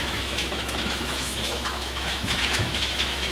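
Steady low electrical hum over room noise, with faint scattered clicks and rustles from the pages of a hand-held Bible.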